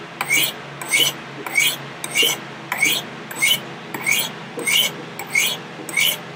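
Knife blade drawn down the ultra-fine ceramic rods of a Spyderco Sharpmaker, alternating left and right, a short rising scraping hiss about every 0.6 s. It is honing a fine micro bevel at the 40-degree setting to touch up the edge.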